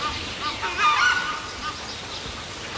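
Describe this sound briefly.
Birds calling in a jungle-like setting: many short, repeated chirping calls.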